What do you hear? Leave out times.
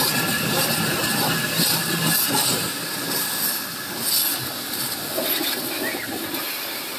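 Water from a garden hose spraying hard onto a tractor's engine, radiator and tyres.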